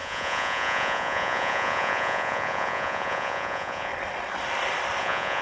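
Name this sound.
pouring water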